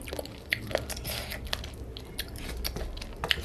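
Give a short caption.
A person eating fish curry and rice by hand, close up: chewing and crunching with many sharp, irregular mouth clicks and smacks.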